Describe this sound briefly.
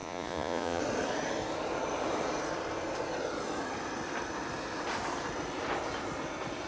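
Handheld propane torch burning with a steady roar as it heats a vinyl boat wrap, setting the wrap's heat-activated adhesive.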